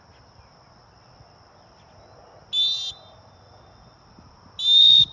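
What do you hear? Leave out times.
Retriever-training dog whistle blown in sharp, high blasts, about a dozen in all: some single blasts, others quick strings of three to five toots. These are the usual single-blast sit signal and multi-toot come-in signal used to handle a retriever on a blind retrieve.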